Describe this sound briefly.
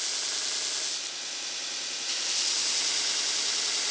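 Homemade 2x72 belt grinder running at full speed with a piece of steel plate held against the abrasive belt, giving a loud, steady grinding hiss over the motor's hum.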